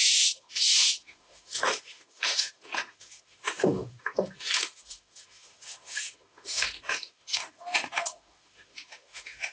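Scissors cutting through sheets of thin paper: one long cut lasting about a second at the start, a shorter one right after, then many short snips with paper rustling as the leaf shape is trimmed.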